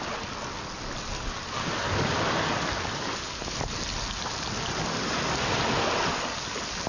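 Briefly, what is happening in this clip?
Rain shower falling on shallow sea water and the beach, a steady hiss of drops on the surface.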